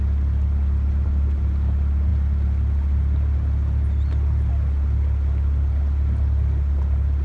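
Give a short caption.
A boat motor running steadily at constant speed, a loud, even low hum.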